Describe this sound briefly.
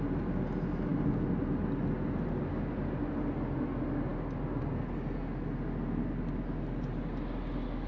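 Steady engine and tyre-on-road noise inside the cabin of a moving car, a constant low rumble with a few faint clicks.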